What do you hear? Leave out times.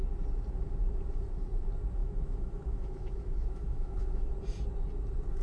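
Steady low rumble of a moving Amtrak passenger train heard from inside the car.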